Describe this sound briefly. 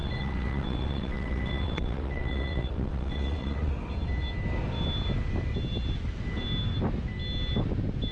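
Heavy diesel engines of excavators and dump trucks running steadily, with two reversing alarms beeping.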